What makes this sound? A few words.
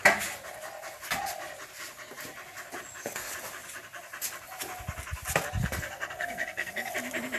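dog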